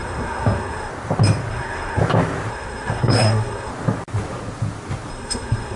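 Hands kneading dough in a plastic bowl: irregular dull thumps and knocks as the dough is pressed and the bowl is pushed about, the two loudest about two seconds apart.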